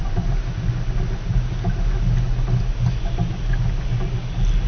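Muffled, steady low rumble of water and wind against a kayak, heard through a GoPro's waterproof housing.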